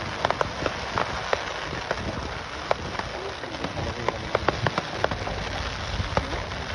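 Aerial fireworks bursting into glittering crackling stars. Many sharp, irregular pops and crackles sit over a steady hiss and a low rumble of distant bursts.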